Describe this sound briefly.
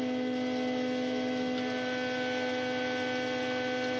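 Jointer-planer running with a steady hum.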